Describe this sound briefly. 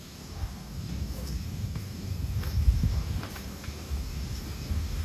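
Insects chirping in short pulsed trills, faint and high, over a steady low rumble, with a few faint clicks as a cat eats.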